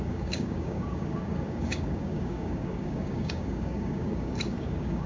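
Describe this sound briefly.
ESEE 4 fixed-blade knife carving a pine spoon blank.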